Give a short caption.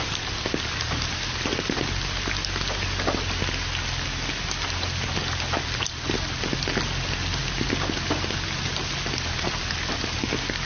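Steady rain.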